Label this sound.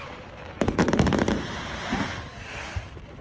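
fireworks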